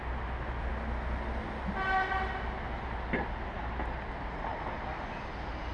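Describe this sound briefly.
City street traffic heard from a moving bicycle.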